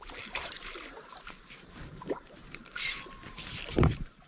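Hooked Murray cod splashing and thrashing at the water's surface in several bursts at the angler's feet. A sharp knock near the end.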